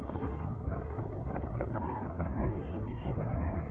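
Wind buffeting a phone's microphone in a steady low rumble, with people's voices faintly mixed in.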